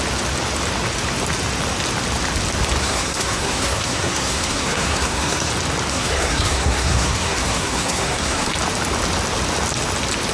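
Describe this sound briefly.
Steady rainfall.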